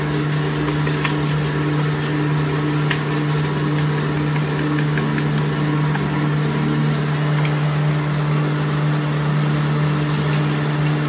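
A steady machine drone with a low hum, and a few light clicks and knocks now and then.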